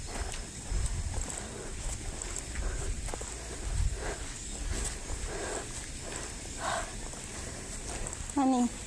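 Footsteps and handling of a phone carried on a walk, with wind rumbling on its microphone, and a short vocal sound near the end.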